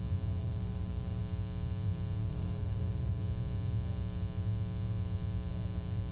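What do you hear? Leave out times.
Steady electrical mains hum in the audio feed, a buzz made of a long ladder of overtones that stays unchanged throughout and covers everything else. Faint talking can be made out beneath it.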